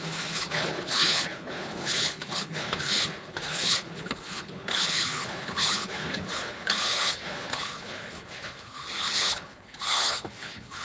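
A hand spatula scraping gypsum putty over mesh joint tape on fire-rated gypsum board, in a run of uneven strokes about one or two a second.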